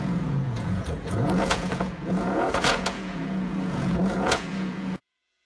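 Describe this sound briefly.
Audi RS6's twin-turbo V8 exhaust being revved repeatedly from a standstill, the pitch climbing and falling several times with a few sharp cracks.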